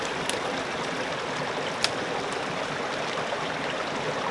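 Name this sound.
classifier sieve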